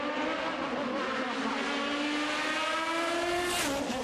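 Racing car engine at full throttle climbing the hill, its pitch rising steadily, with a sharp crack near the end after which the engine note drops.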